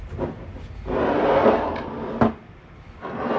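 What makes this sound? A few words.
paper towel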